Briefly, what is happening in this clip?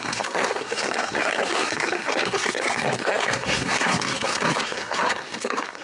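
Footsteps crunching on gravel: a dense, loud, irregular crackle of stones underfoot.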